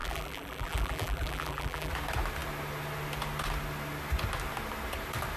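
Computer keyboard being typed on: a run of quick, irregular keystrokes as a command line is entered.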